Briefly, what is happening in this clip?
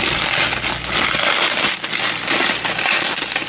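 Clear plastic wrap crinkling and rustling in irregular bursts as hands pull and twist it, working a tightly wrapped swimbait lure free.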